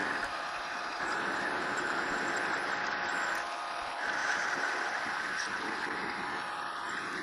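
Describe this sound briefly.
Metal lathe running with its single-point tool cutting a taper while the compound slide is fed by hand. The machine sound is steady, and a higher cutting noise comes and goes as each pass is made.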